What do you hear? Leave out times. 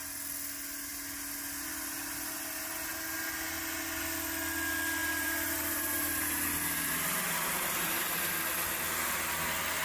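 RC scale Bell 429 helicopter hovering and flying slowly: a steady high whine from its drive over a low rotor hum.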